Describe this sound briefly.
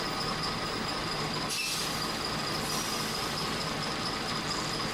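Volvo B10L bus's six-cylinder turbo diesel and five-speed ZF gearbox, heard from inside the cabin.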